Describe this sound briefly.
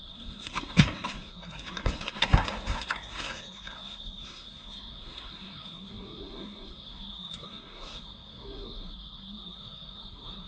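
Steady high-pitched insect chirring from the woods, with sharp knocks and clicks from a trials bike hopping and landing on rock.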